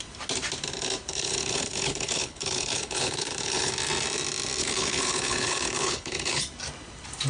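A blade cutting along the edge of old amp grill cloth on its baffle board: a few short clicks, then a long scratchy rasp that ends in a louder knock.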